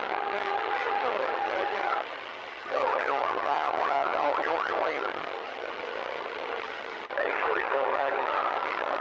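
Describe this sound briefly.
CB radio receiver playing distant stations: distorted, hard-to-make-out voices with steady whistling tones at several pitches running under them, the signal dipping briefly a few times.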